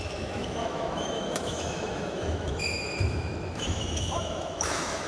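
Badminton shoes squeaking in short high squeals on a wooden court floor, with two sharp racket hits on a shuttlecock, one about a second in and one near the end, over a steady low hall rumble.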